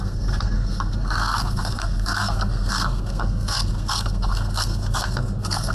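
A sheet of printed paper being torn by hand in a run of short, irregular rips, tearing a portrait out along its outline.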